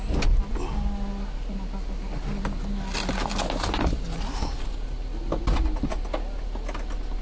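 Clunks, clicks and knocks of a Daihatsu Gran Max's front seat being handled and tipped up to open the engine compartment beneath it. There is a knock about half a second in, a run of clicks around three to four seconds, and a single sharp clack, the loudest, near six seconds.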